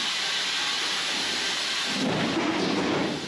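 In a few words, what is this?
spray and truck engine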